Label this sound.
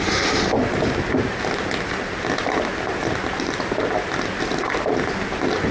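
swallowing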